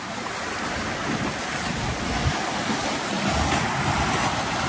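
Ocean surf washing and breaking against the jetty's boulders in a steady rush, with wind gusting on the microphone.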